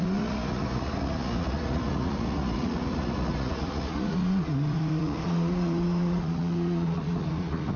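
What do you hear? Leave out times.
Turbocharged Volvo wagon's engine heard from inside the cabin: idling steadily.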